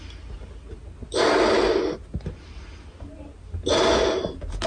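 A person blowing up a latex party balloon by mouth: two loud breaths between puffs, about two and a half seconds apart, with quiet between them.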